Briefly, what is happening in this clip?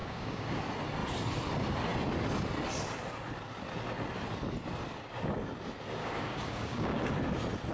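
EF210 electric locomotive and its long string of container wagons passing close by.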